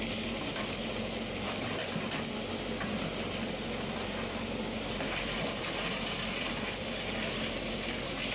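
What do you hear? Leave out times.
Backhoe engine running steadily at a constant speed.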